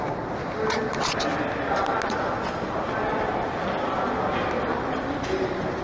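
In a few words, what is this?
luggage trolley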